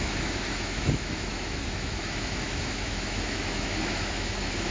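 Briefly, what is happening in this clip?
A diesel truck engine idling steadily, with a few brief knocks.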